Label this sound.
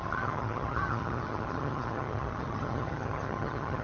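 crow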